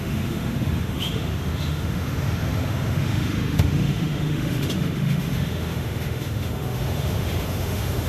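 Steady low rumble of street noise, with a few sharp metallic clicks near the end, typical of a spatula striking a wok.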